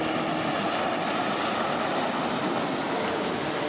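Ocean waves washing ashore, a steady rush of surf. An engine's low hum fades out within the first second.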